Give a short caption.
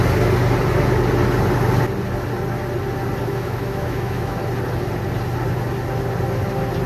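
Jackson commercial dishwasher running its wash cycle: a steady motor hum with an even wash noise.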